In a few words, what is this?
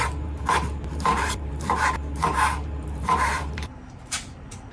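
kitchen knife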